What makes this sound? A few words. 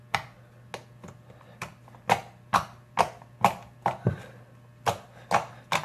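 slime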